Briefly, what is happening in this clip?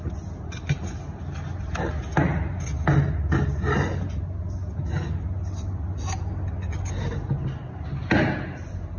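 Aluminium door-frame sections knocking and clicking as they are handled and swung on their hinges.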